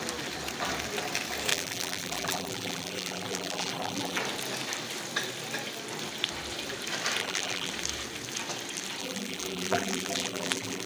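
Takoyaki frying in the cups of a takoyaki griddle: a steady sizzle, with scattered light clicks as a wooden skewer turns the balls.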